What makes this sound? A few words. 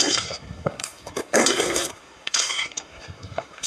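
eating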